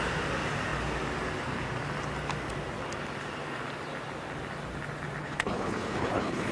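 Steady city street ambience of road traffic, with a faint low hum. A sharp click comes about three-quarters of the way through, after which the background noise changes.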